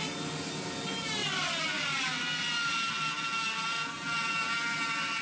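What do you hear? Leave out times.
Dremel rotary tool with a carving bur grinding into wood, its motor whine dipping in pitch as the bit bites under load and rising again as it eases off, over and over.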